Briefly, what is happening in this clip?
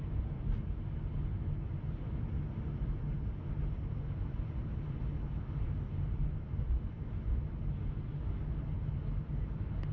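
Airbus A380 cabin noise while taxiing: a steady, loud low rumble of the engines and the aircraft rolling along the taxiway, heard inside the cabin, with a few faint clicks.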